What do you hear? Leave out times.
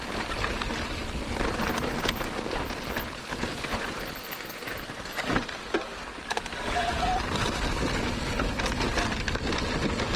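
Wind buffeting the microphone as a Scor 4060 Z ST electric mountain bike rides down rough singletrack, with the tyres going over dirt and rock and the bike rattling and knocking over the bumps.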